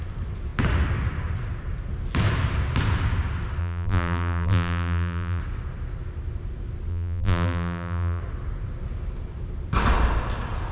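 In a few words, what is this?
basketball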